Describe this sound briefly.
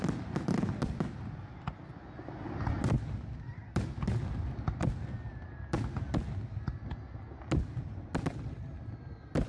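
Aerial fireworks bursting.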